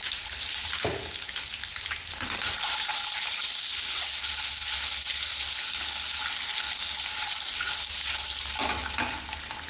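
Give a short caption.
Whole hard-boiled eggs frying in hot oil with turmeric and chilli powder in a nonstick pan, sizzling steadily. A few short clicks come as they are stirred and turned.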